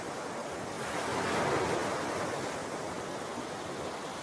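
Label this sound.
wind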